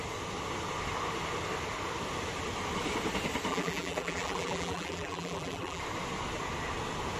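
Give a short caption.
Indian Railways electric locomotive sounding its horn in two long blasts.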